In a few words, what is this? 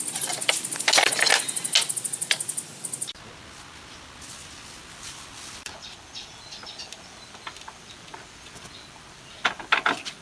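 wooden boards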